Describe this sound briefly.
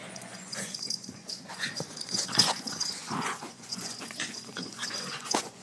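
A Frenchton and a rat terrier play-fighting.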